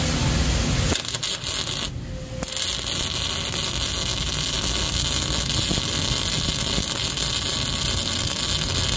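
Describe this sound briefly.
Wire-feed (MIG) welding arc running steadily as a layer of a multi-pass weld is laid. Before it, other steady shop noise.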